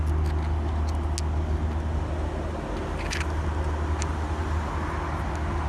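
Steady low outdoor rumble, with a few light clicks and one sharper click a little past the middle as the two split halves of a stone are handled against each other.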